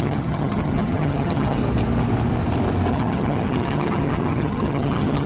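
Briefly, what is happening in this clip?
Steady drone of city traffic, with an engine hum holding a few steady tones, and scattered light clicks over it.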